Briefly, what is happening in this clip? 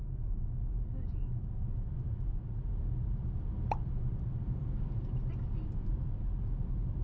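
Cabin road and tyre noise from a Hyundai Ioniq 5 AWD electric car during an acceleration run: a loud, steady low rumble.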